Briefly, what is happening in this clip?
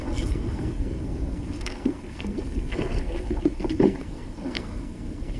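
Water sloshing against a plastic kayak hull.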